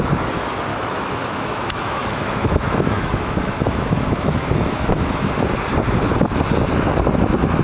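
Steady road and engine noise of a moving open-top sightseeing bus, with wind buffeting the microphone.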